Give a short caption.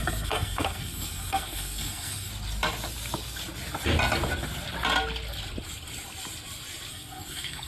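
Dishes being washed by hand in a plastic basin: a steel tray and dishes clink and scrape against each other.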